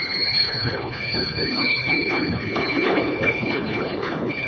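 Freight wagons loaded with long steel rails rolling past on the track, their steel wheels squealing on the rails in steady high-pitched tones over a continuous rumble.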